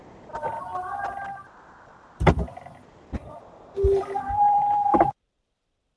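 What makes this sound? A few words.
call audio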